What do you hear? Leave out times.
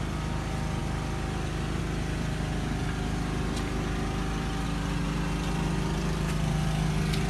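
An engine running steadily with an even, unchanging hum.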